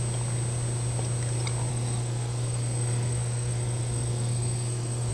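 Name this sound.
hum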